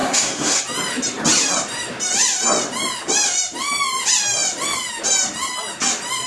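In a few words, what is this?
squeaky dog toy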